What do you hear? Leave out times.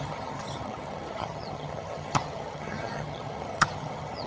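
Volleyball being struck by players' hands and forearms.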